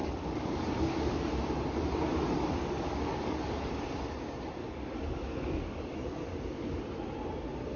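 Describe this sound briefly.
Metro trains.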